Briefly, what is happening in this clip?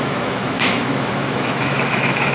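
A plastic cap being forced onto a plastic bottle by hand.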